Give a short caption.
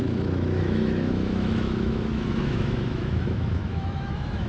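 Motorcycle traffic on a busy street: a steady rumble of engines and road noise.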